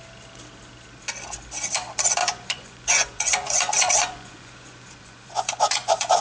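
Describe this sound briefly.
Kiev 60 medium-format SLR body worked by hand: scattered bursts of rapid mechanical clicking and ratcheting from its controls, with several loud single clicks among them.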